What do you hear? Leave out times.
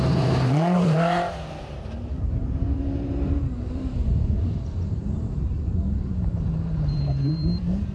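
Off-road race UTV engines running at high revs as they pass close by, the pitch sweeping up and down with throttle and gear changes.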